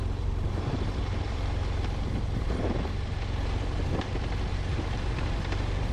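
Motorcycle on the move: its engine runs steadily under a heavy, even low rumble of road and wind noise.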